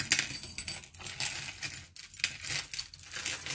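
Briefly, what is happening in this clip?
Small metal costume-jewelry pieces (earrings, rings, clip-ons) clinking and clattering as they are tipped out and spread onto a wooden tabletop. Many quick, irregular clinks.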